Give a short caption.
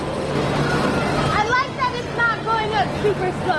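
Wordless squealing and wailing voices, high and sliding up and down in pitch, over a constant outdoor rumble.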